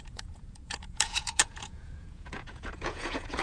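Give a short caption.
12-gauge shells being thumbed one by one into the tube magazine of a Browning A5 semi-automatic shotgun through its bottom loading port.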